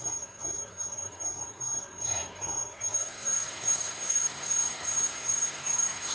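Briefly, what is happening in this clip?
Electric drive motors of a puzzle parking lift running as its platforms shift sideways and lower on chains and steel ropes.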